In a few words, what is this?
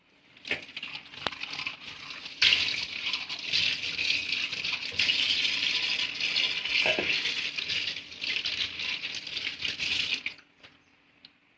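water tap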